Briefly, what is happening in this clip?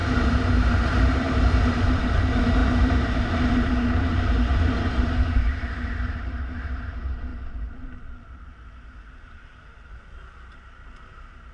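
Yamaha Xenter 150cc single-cylinder four-stroke scooter engine running on the move, with wind rush. It grows louder as speed builds.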